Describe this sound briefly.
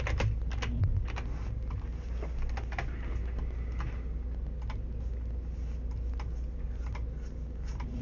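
Typing on a computer keyboard: several bursts of rapid key clicks with short pauses between them, over a steady low hum.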